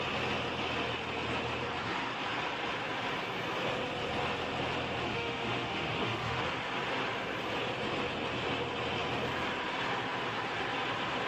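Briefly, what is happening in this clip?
Lorry crane's diesel engine and hydraulics running steadily while the crane holds and moves a shipping container.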